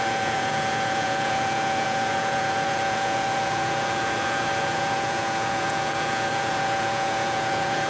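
AC TIG welding arc from a Miller Dynasty 350 running on aluminum pipe: a steady hiss with a constant high-pitched hum. It eases off slightly near the end.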